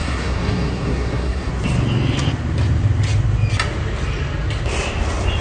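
Steady low rumble of street traffic, with a few short sharp clicks about two and three and a half seconds in.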